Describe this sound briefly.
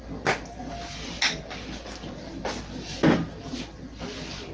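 Four sharp knocks and clacks of kitchen things being handled, with fainter clatter between them.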